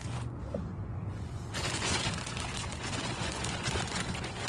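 Packaging crinkling as it is handled and opened. Quiet at first, it becomes a steady run of crackles from about two seconds in, with one sharp crackle near the end.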